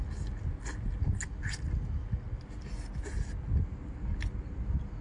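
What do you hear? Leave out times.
Close-up eating sounds: lip smacks, clicks and slurps as meat is sucked off pieces of boiled fish.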